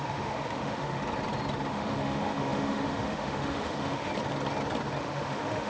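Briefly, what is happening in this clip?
Piper Cub floatplane's engine and propeller droning steadily in flight, climbing out after takeoff, with a thin high tone over the drone.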